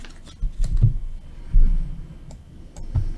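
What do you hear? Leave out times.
Scattered light clicks and soft knocks, five or six of them, as things are handled on a desk.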